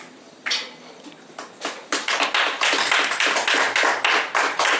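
A small audience clapping, starting about one and a half seconds in and building to a dense, steady round of applause. A single sharp knock sounds about half a second in.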